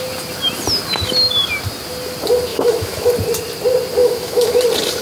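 An owl hooting: one drawn-out low hoot, then from about halfway a rhythmic string of low hoots, with faint small-bird chirps about a second in.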